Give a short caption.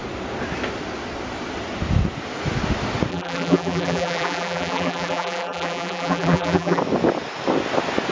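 Strong, gusty wind buffeting the microphone over the steady rush of surf breaking on a beach.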